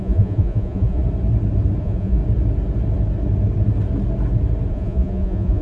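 A steady low hum with a constant pitch, unchanging throughout.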